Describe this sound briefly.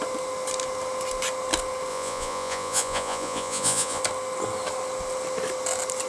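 Scattered clicks and knocks of a project box and its parts being handled and fitted back together, over a steady electrical hum.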